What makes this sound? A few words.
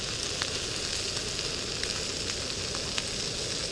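frying pan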